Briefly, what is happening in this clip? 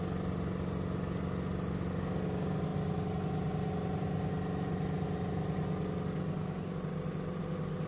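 Two Ingersoll Rand piston air compressors running together, their pumps building pressure in the tanks.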